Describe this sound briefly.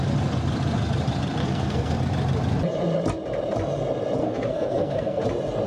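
Lanz Bulldog tractor's single-cylinder two-stroke engine running with a steady beat of exhaust pulses, with voices in the background.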